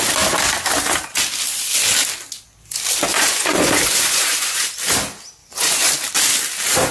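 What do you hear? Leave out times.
Plastic packaging bags crinkling and cardboard rustling as vacuum parts are unpacked, in irregular bursts with short pauses, with a few sharp knocks of hard plastic parts being handled.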